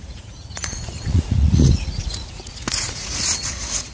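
Footsteps rustling through dry grass and reeds, with a low rumble around one and a half seconds in. Faint bird chirps.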